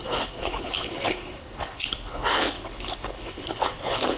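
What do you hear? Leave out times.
A man biting and chewing curried mutton leg meat off the bone, close to the microphone, with irregular sharp mouth clicks throughout.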